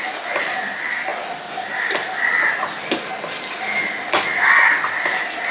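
Fingers mixing and squeezing soft rice with mashed red amaranth bharta and mustard oil on a steel plate: soft sticky squishing with a few sharp clicks, one of them about four seconds in. Behind it runs a wavering high-pitched background sound that swells about four and a half seconds in.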